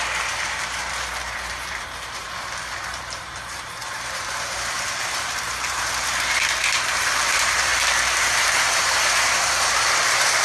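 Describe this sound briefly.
Lionel Union Pacific toy train's electric motor and wheels whirring and clattering along three-rail tubular track, growing louder and softer as the train circles. There are sharp bursts of clicking several times as the wheels cross the track joints.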